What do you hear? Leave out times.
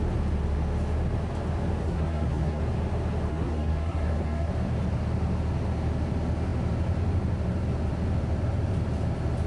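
Interior of a 2004 New Flyer DE60LF hybrid articulated bus under way: a steady low drone from its Caterpillar C9 diesel and Allison EP 50 hybrid drive.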